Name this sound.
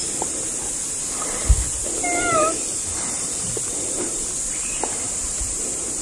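monkey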